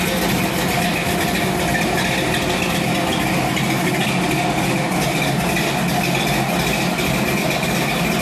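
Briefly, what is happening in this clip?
A 1984 Oldsmobile Cutlass's 355 cubic-inch small-block V8 idling steadily, with an even, fast exhaust pulse.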